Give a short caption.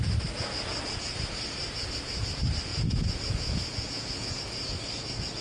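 Insects shrilling in a steady, fast-pulsing high drone.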